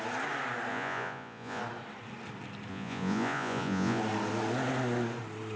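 Off-road rally car engine being driven hard on a dirt track, the revs rising and falling, with a quick climb in pitch about three seconds in, over a hiss of tyres and loose dirt. A sharp crack comes near the end.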